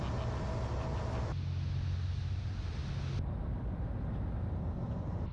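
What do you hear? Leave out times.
Rigid-inflatable lifeboat engines running at speed, with water rushing past the hull and wind on the microphone.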